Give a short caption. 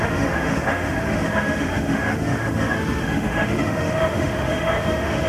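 Helicopter engine and rotor running steadily, heard from inside the cabin: an even rushing drone with a steady high whine on top.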